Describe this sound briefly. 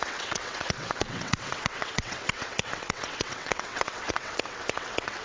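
Audience applauding: a steady wash of many hands clapping, with a few sharp, loud single claps close by standing out above it.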